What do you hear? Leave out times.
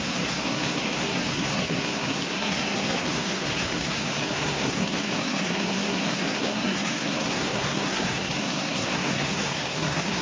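Steady, unbroken wind and road noise from a camera mounted on a road bike's handlebars while riding at speed.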